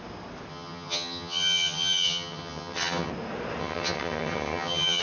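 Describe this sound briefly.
Stainless-steel food dehydrator being started and handled.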